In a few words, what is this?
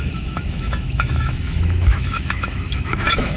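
brake shoe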